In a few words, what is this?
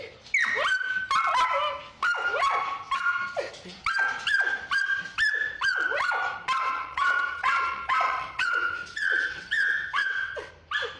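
dog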